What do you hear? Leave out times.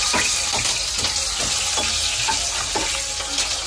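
Oil sizzling steadily in pans on a gas stove, with a metal spatula scraping and tapping against the pan now and then.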